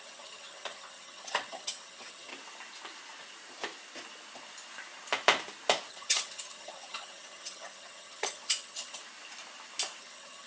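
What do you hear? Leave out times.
Battered cookies frying in hot oil in a saucepan.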